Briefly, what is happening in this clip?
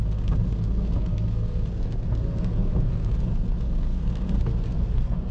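Heavy rain pattering on a moving car's body as dense, rapid ticks over a steady low rumble of the car on the road.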